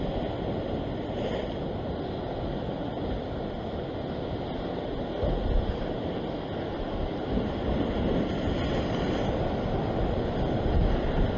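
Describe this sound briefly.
Ocean surf breaking and washing over a rock shelf, a steady rushing, with wind buffeting the microphone in low rumbles.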